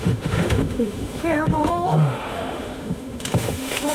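A man climbing up onto a countertop: scattered knocks and shuffles, with a short wavering vocal sound about one and a half seconds in.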